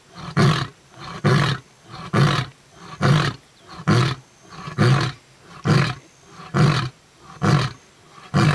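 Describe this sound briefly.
Male lion roaring: a few long roars that swell and fade in pitch.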